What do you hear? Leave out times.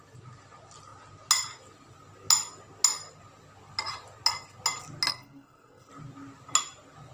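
Metal spoon clinking against a glass bowl while stirring rice.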